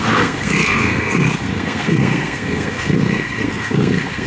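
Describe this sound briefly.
Domestic cat purring while being stroked.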